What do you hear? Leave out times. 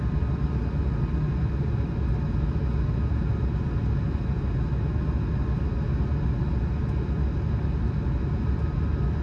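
Airbus A220-100 cabin noise in flight: the steady rush and low rumble of airflow and the Pratt & Whitney PW1500G geared turbofan engines, with a faint even engine whine over it, heard from an economy seat.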